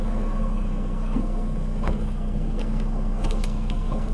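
Boat motor running steadily at trolling speed, an even low hum that holds throughout, with a few light clicks about two and three and a half seconds in.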